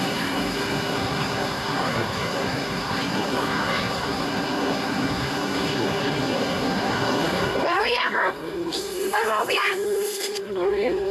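Busy indoor hall: crowd chatter over a steady rushing hiss. Louder nearby voices come in about two-thirds of the way through, along with a steady low hum.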